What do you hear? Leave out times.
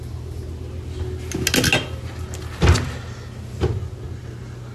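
Kitchen handling noises: a few separate knocks and clatters of things being moved, opened and set down.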